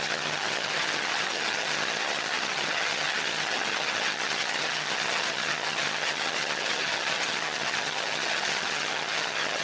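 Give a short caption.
Pond fountain jets spraying and falling back onto the water: a steady, even hiss of splashing water.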